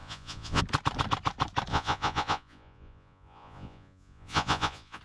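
Airsoft electric rifle (AEG) firing full-auto: a long burst of rapid, even shots of about two and a half seconds, then a short burst near the end.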